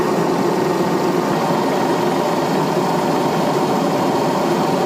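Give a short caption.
Helicopter engine and rotor noise, a steady even drone with a few faint steady tones and no change in pitch or level.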